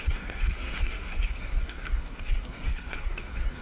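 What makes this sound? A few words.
footsteps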